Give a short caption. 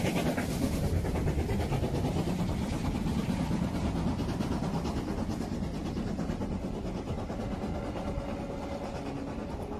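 A steam train running past, with a steady loud rumble from the locomotive and its carriages on the track.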